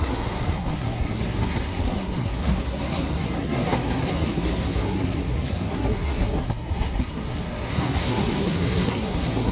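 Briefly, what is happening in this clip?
Freight train hauled by a CC206 diesel-electric locomotive passing: the locomotive's engine running low and steady.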